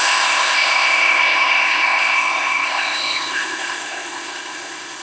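Small handheld craft dryer running: a steady fan-motor whine with a high tone, drying freshly painted chalk paste. It eases off somewhat in the last couple of seconds.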